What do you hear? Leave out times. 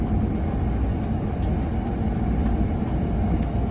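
Škoda RegioPanter electric multiple unit running at speed, heard from the cab: a steady rumble of wheels on the rails under a faint steady traction whine.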